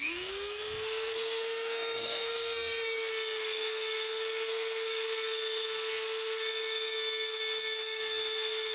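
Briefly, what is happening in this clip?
Dremel rotary tool with a small sanding drum winding down to a stop.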